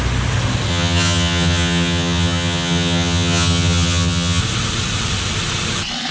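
Water from a garden hose spray nozzle running into a plastic bucket holding a wash mitt, filling a car-wash bucket with shampoo: a steady loud hiss with a low rumble that fades about halfway through, and the sound changes near the end.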